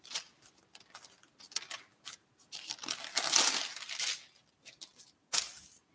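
Pages of a Bible being flipped and turned by hand: a run of small papery rustles and crinkles, with a longer rustle from about three to four and a half seconds in and a short one near the end.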